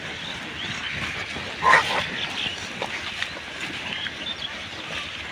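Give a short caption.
A herd of pigs foraging in a rubbish heap.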